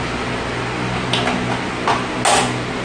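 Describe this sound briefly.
Electrical plugs being pushed into a power strip and the cords handled.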